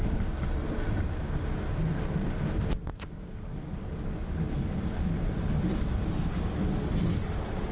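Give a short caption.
Baltimore Metro Subway train running at speed, heard from inside the car: a steady rumble of wheels on rail with light clicks.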